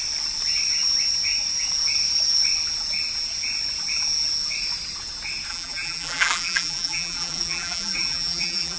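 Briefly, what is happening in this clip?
Night chorus of insects.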